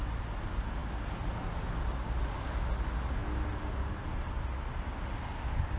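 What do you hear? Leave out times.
Steady road traffic noise: a continuous low rumble of engines and tyres with no single vehicle standing out.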